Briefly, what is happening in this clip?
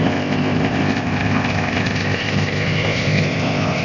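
BPM 8000 cc V8 engine of a three-point racing hydroplane running hard at speed.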